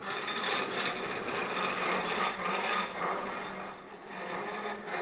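Continuous rasping, scraping rumble of a replica 1912 B.E.2 biplane being pushed by hand across a concrete hangar floor, easing off near the end.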